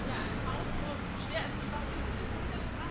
cologne, altstadt, muehlengasse, vor brauhaus peters
abendliche führung für touristen vor dem brauhaus peters - zur geschichte des adventskranzes
soundmap nrw - weihnachts special - der ganz normale wahnsinn
social ambiences/ listen to the people - in & outdoor nearfield recordings